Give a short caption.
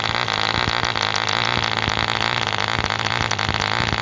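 1948 ED Mk II Competition 2 cc model diesel engine running steadily on a test stand, spinning its propeller with a high buzz.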